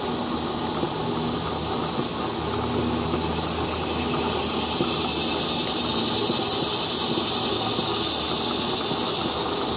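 Steady outdoor insect chorus, a high shrill hiss that swells slightly about halfway through. Faint, short, high chips come every second or two.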